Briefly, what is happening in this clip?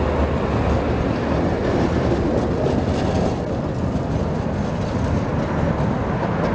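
Articulated electric trams running past on street track, a steady rumble of wheels and running gear with a low motor hum, mixed with passing road traffic.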